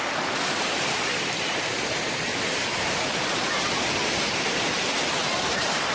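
Small surf waves breaking and washing up over sand at the shoreline, a steady rush of water, with a brief rising cry near the end.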